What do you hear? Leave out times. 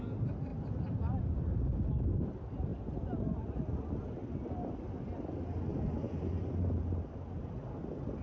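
Busy city street sound: people talking nearby over a steady bed of traffic noise.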